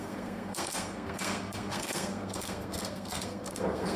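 Irregular sharp clicks and light metallic taps, about seven of them, from small metal fittings being handled while an IR liquid cell is put back together by hand.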